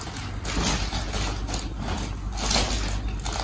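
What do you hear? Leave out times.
A fabric cat play tunnel rustling and crinkling in a series of short bursts as a Maine Coon cat scrambles into it and moves through it, with soft patter of paws.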